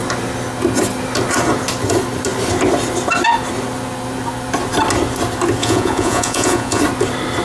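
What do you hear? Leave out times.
Small irregular clicks and scrapes of plastic and metal as a cartridge shell is handled and fitted onto the tonearm of a Thorens TD165 turntable, with a faint steady hum underneath.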